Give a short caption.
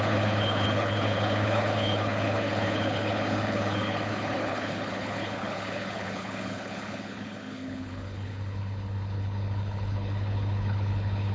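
International 1566 tractor's turbocharged six-cylinder diesel running steadily under load while pulling a disk harrow, a steady low drone under a rougher mid-range noise.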